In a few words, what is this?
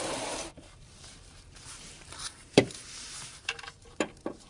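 hand handling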